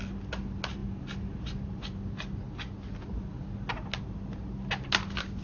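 A twisted latex balloon sculpture being handled and drawn on with a marker: irregular soft ticks and rubbing of latex, with a steady low hum underneath.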